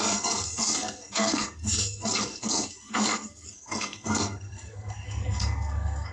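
Metal spoon scraping and stirring frying cauliflower pieces in a kadai: a quick run of short scraping strokes, about three a second, that stops about four seconds in.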